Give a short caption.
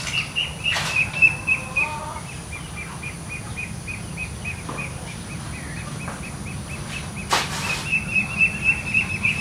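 Outdoor ambience.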